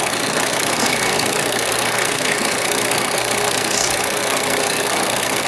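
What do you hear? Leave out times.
Steady, even running noise of a small motor-driven machine, with a faint constant hum and no change in pace.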